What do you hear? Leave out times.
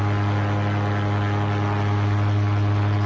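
Paramotor engine and propeller running steadily in flight, an even hum that holds its pitch.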